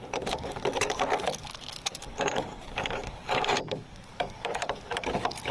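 Irregular jangling and clinking, as of keys, mixed with rubbing and clattering against the microphone as the camera is carried close to the body.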